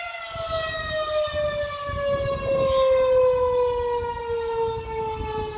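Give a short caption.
Federal Signal 2001-130 rotating single-tone warning siren sounding a tornado warning. It holds one steady wailing pitch, swelling and fading in loudness as the horn rotates.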